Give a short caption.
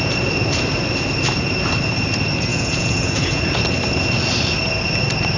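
Forest insects droning steadily in a high, even tone, with faint scattered clicks.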